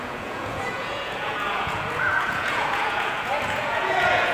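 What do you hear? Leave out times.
Youth basketball game in a large hall: a basketball bouncing on the court under a steady hubbub of children's and spectators' voices.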